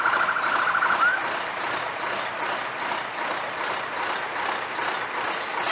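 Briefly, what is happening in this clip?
Fire engines running in slow procession.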